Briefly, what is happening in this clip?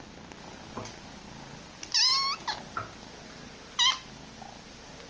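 Kittens giving short, high-pitched meows, the little chirping "meeps" of contented kittens.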